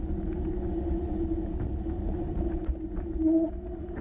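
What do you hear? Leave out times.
Riding noise of a fat bike picked up by an action camera on the bike: a steady low rumble of wind and tyres rolling over asphalt, cobbles and grass, with a constant hum and a few brief clicks and knocks from the bike.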